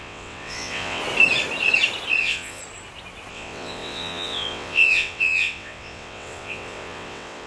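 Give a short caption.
Small birds chirping in short bursts, one call gliding upward.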